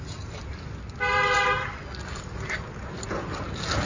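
A vehicle horn sounds once, a steady single-pitched toot lasting under a second, about a second in, over a steady low rumble.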